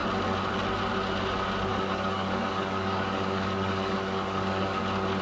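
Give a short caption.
Milling machine running steadily with an end mill cutting a slot in a metal bar, a constant motor and spindle hum with the cutting noise over it.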